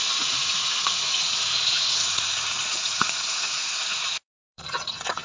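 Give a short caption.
Marinated milkfish (bangus) pieces frying in hot oil in a pan: a steady sizzle with an occasional sharp pop.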